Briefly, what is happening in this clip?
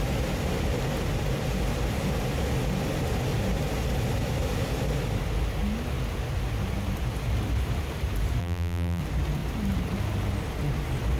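Inside a car driving in rain: steady engine rumble and hiss of tyres on the wet road, with rain on the car.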